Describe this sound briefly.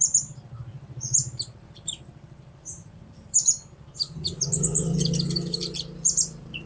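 Male van Hasselt's sunbird singing.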